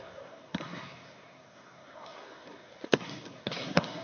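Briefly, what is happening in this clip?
Sharp thuds of footballs being kicked and landing on turf, about six at irregular intervals.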